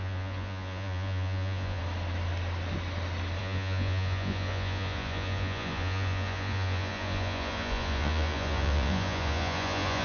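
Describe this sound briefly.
KiHa 40-series diesel railcar train running under power along the platform: a steady low engine drone.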